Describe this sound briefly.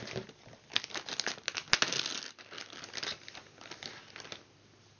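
Clear plastic bag crinkling as it is handled and opened.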